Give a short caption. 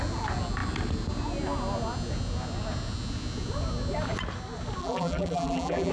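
A softball bat hitting a pitched ball.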